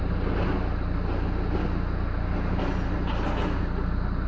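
A 1.9 TDI four-cylinder diesel idling steadily at about 900 rpm, heard from inside the car's cabin as a constant low rumble.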